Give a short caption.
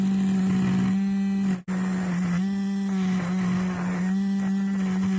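Small electric motor spinning a disc on its shaft with a steady hum. Its pitch dips briefly several times, with scraping, as a tool is pressed against the shaft and disc.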